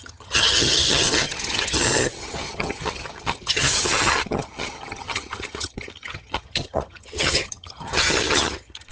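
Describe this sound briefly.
Mukbang eating sounds: crunchy bites and wet chewing of food, coming in irregular loud bursts with short gaps between them.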